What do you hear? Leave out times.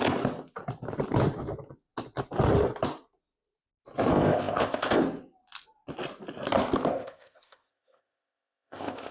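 Plastic stretch wrap and tape on a cardboard box being slit with a box cutter and pulled away.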